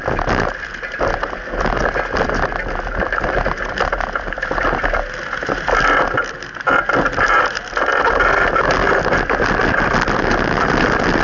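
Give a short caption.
Riding sound of a bicycle on a rough road, picked up by an action camera: rapid rattles and knocks over a steady road noise.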